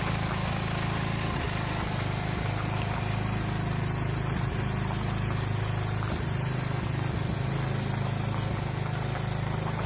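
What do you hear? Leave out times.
Lawn tractor's Tecumseh Enduro 15.5 engine running steadily while plowing snow.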